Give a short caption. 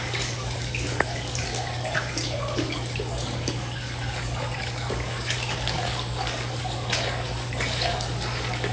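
Amur tiger eating raw meat, chewing and licking: faint, scattered wet clicks over a steady low hum.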